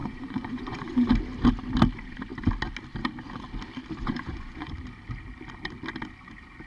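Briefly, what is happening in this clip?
Sailing dinghy under way: water rushing and slapping against the hull.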